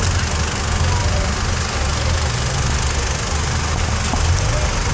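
Off-road trial buggy's engine running at low revs with a steady low rumble as the buggy crawls over rocks. A single sharp click about four and a half seconds in.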